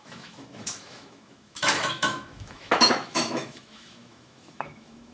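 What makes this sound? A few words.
dishes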